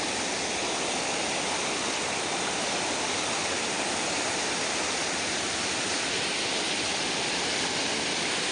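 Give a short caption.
A river's fast water rushing over rocks and a low ledge in rapids: a steady, even rush of white water.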